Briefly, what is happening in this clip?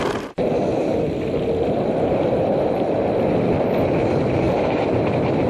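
Helmet-camera mountain-bike ride on a rough gravel trail: continuous tyre crunch, bike rattle and wind noise with many small knocks.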